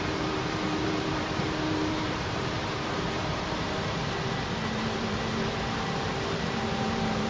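Steady rush of a small waterfall cascading over rocks, with faint held tones underneath that change pitch about four and a half seconds in.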